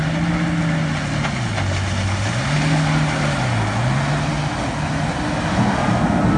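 Jet ski engine running out on the water, its pitch dipping and climbing back twice as it carves through turns.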